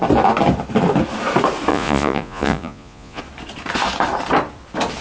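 A cardboard box being opened by hand: the lid and side flap scrape and slide, with small knocks and taps. Near the end a sheet of paper inside rustles as it is lifted.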